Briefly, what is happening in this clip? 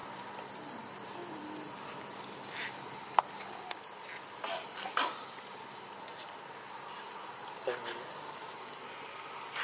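Steady high-pitched chorus of insects.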